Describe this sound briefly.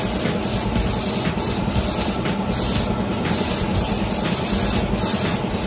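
Paint spray gun hissing steadily, with brief dips now and then, over a low steady hum.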